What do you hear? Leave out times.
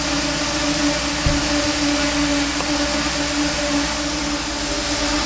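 Penguin rotary atomizer with a 12-inch basket and air assist running at speed: a steady machine whir with a constant mid-pitched tone under a loud, even airy hiss.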